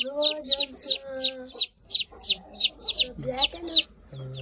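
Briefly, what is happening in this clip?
A group of young chicks peeping.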